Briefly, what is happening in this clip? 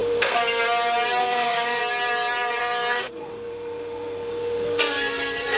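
Benchtop thickness planer running with a steady whine.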